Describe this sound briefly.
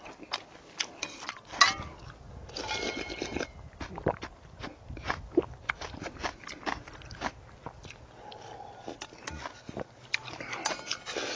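Close-miked eating sounds: crisp crunches, chewing and mouth smacks, with a spoon scraping and tapping a stainless-steel bowl.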